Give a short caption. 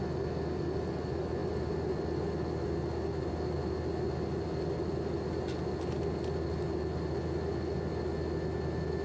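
Airbus A321 jet engine and airflow noise heard inside the passenger cabin beside the engine in flight: a loud, steady rush with a few steady whining tones over it, unchanging throughout.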